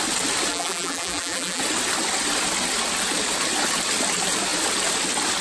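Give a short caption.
Water splashing and trickling steadily down the tiers of an artificial rock waterfall into its pool, a constant even rush.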